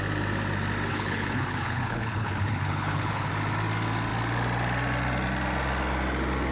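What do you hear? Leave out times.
Tractor engine running steadily at low revs.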